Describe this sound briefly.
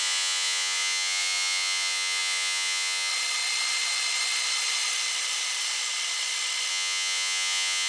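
Kor-it K-806 electric core drill's 1500-watt motor running steadily on its stand, the core bit cutting into a concrete slab. A steady high-pitched whine throughout.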